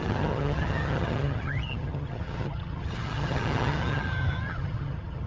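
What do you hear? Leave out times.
Small waves washing and breaking on a sandy shore, with wind buffeting the microphone in a low rumble.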